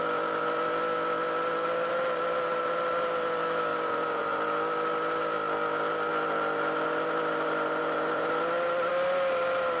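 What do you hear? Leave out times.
Drone's motors and propellers running with a steady, loud whine, heard close up through the camera on board. The pitch wavers slightly.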